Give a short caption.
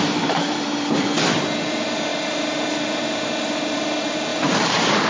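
PVC wall panel thermoforming machine working through a forming cycle.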